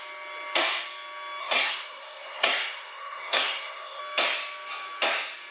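Car lift raising a car: a steady motor hum with a regular clack about once a second.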